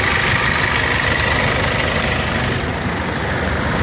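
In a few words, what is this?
car engine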